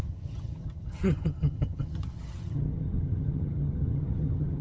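Steady low rumble of a car heard from inside the cabin while riding. About a second in there is a short pitched sound, like a brief voice or whine.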